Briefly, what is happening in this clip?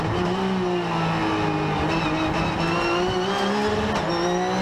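Rally car engine heard from inside the cockpit at full stage pace, the revs climbing and dropping again and again as it works through the gears.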